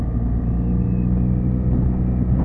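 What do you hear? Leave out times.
Motorcycle engine running at road speed, heard from the rider's helmet with wind rush over the microphone; the engine's pitch shifts several times as the speed changes.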